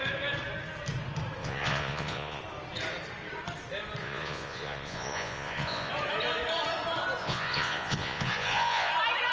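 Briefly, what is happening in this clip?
Players' voices calling out and echoing around a large gym, with scattered footfalls and sharp thuds on the hardwood court as they run.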